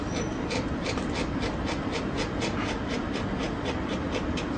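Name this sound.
pen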